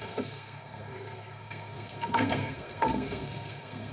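Slivered almonds and ghee sizzling in a pan as they are scooped out with a metal ladle, with two sharp metallic clinks of the ladle, a little over two and three seconds in.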